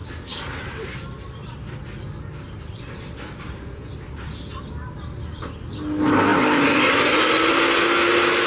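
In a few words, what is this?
table saw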